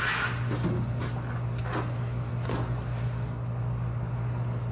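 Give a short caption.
Steady low hum in the background, with a few light clicks and a short rustle of hands handling small parts and tools under the car.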